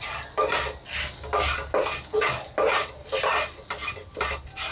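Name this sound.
stirring pan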